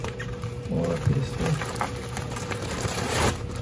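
Plastic packaging crinkling and rustling as bubble wrap is pulled off a clear plastic bag, with a louder rustle about three and a half seconds in.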